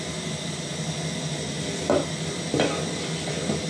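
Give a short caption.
Wooden spoon stirring thick millet porridge in an aluminium pot.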